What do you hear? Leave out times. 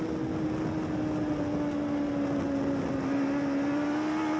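Dirt-track race car engine running at steady revs, heard from inside the cockpit over wind and track noise.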